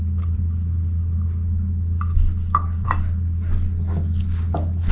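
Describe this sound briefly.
Wooden spoon scraping deviled ham from its can and stirring a moist stuffing mixture in a mixing bowl: soft squishy scrapes and a few knocks.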